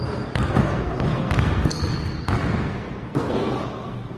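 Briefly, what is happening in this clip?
Basketballs bouncing on a hardwood gym floor during dribbling and passing drills.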